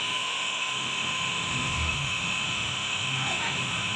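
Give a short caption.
Philips electric hand mixer running with its beater hooks fitted, a motor whine that slowly rises in pitch.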